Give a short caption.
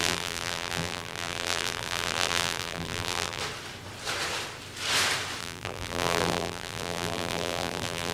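Plastic wrap around a couch section crinkling and rustling in repeated surges as the wrapped piece is pushed and slid along the floor.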